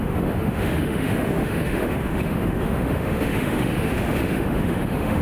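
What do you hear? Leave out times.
Steady wind noise buffeting the microphone of a camera on a moving bicycle, with the rush of the road beneath.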